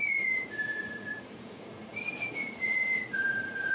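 A person whistling two short phrases, each a clear note held briefly and then stepping down in pitch, the second phrase ending lower than the first.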